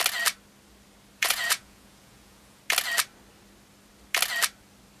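Smartphone camera shutter sound, one quick double click per photo, taken four times at an even pace about a second and a half apart.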